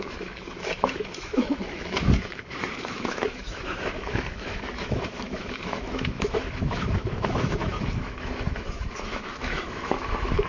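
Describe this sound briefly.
Off-road riding noise from an electric unicycle on a rough trail.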